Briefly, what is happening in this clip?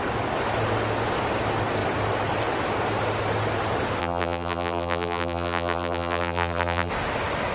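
River water rushing steadily over rocks in shallow rapids.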